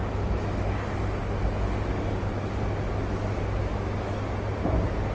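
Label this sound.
background noise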